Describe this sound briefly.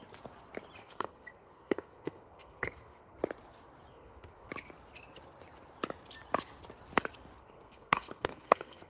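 Pickleball paddles striking a plastic pickleball in a long rally.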